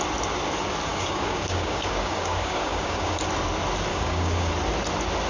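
A spoon clicking lightly against a bowl a handful of times as noodles are scooped and eaten, over a steady background hum.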